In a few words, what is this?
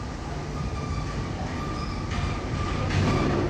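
rumble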